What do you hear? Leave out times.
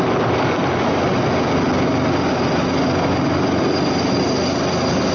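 Airbus Helicopters H225M Caracal twin-turbine military helicopter flying low and close. Its rotors make a loud, steady drone, with a thin high whine over it.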